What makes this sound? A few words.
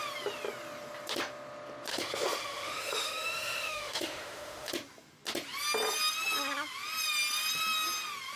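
nail gun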